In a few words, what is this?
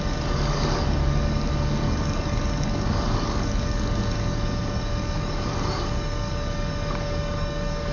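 electrical hum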